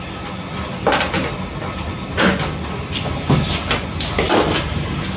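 Four or five light knocks and clacks, each about a second apart, from a long-handled floor-cleaning tool being handled and pushed against the floor.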